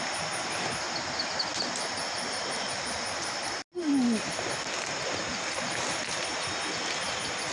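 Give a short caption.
A steady chorus of night insects: high chirps repeating in short groups over a faint hiss.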